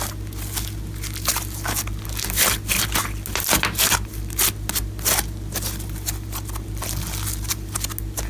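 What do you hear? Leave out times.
Glossy slime being squeezed, folded and stretched by hand.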